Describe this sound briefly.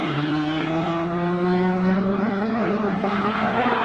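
Classic Ford racing cars, Capri RS and Escort RS widebody, accelerating hard past one after another. Loud engines rev up through the gears, and the pitch drops as each car goes by.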